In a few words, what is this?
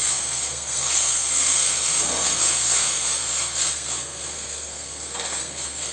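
pouring liquid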